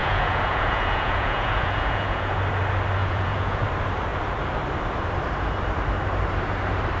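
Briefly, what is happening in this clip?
Airbus A330 twin jet engines running at low thrust as the airliner rolls out and taxis after landing, a steady rushing drone over a low hum.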